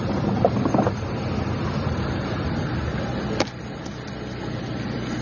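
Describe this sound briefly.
Road noise inside a car's cabin: the engine running with a steady low hum and tyres on wet pavement making an even hiss.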